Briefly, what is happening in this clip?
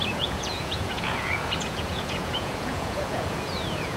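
Many short bird calls, chirps and quick sliding notes scattered over a steady outdoor hiss.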